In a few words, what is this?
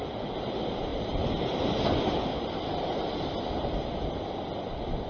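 ocean waves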